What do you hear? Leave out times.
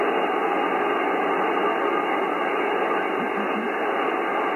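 Icom IC-7300 HF transceiver receiving upper sideband on the 17 m band: a steady hiss of band noise from its speaker with no readable station, cut off thinly as through a narrow voice filter.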